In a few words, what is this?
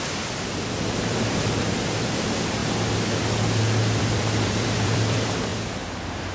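hiss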